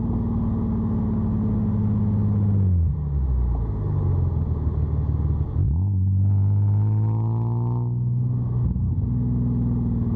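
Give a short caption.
Audi A4 3.0 Quattro's V6 through a custom exhaust.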